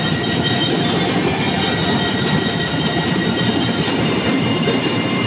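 School drum and lyre corps playing: massed marching snare and tenor drums beating fast and dense, with steady bell-lyre notes ringing over them.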